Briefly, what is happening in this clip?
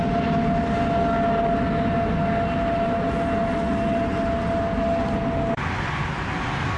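Airplane engines running loud and steady as a plane goes by, with a high whine that slowly drops in pitch.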